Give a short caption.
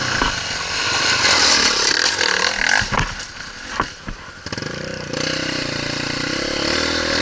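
Honda CRF dirt bike's single-cylinder engine running as it is ridden over a rocky trail.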